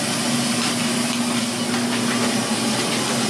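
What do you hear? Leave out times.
Steady rushing of a large stockpot boiling on a gas range over a low hum.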